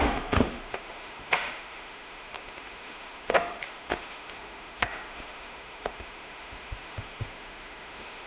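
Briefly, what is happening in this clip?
A thick stack of paper knocked edge-down on a desk to square it up.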